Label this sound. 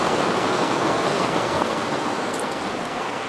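creek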